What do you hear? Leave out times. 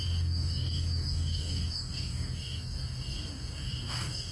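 Insects chirping.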